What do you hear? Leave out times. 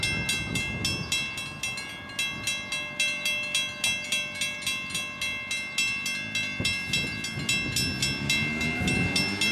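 Railway level-crossing warning bell ringing with rapid, regular strikes.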